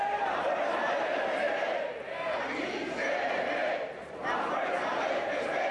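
Large crowd chanting and shouting together, many voices at once, in phrases with short breaks between them.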